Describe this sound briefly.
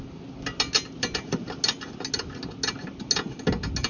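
A 14 mm ratcheting wrench clicking rapidly in long runs as it loosens a rear brake caliper mounting-bracket bolt, with a couple of short pauses.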